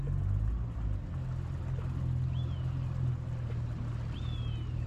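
Boat's outboard motor running steadily on the river, its note shifting about a second in, with water rushing past the hull. A bird gives two short high calls that fall in pitch, near the middle and again later.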